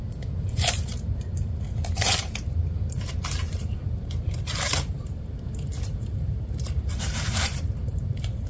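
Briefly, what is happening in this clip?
Tortoise biting and tearing off butter lettuce leaves.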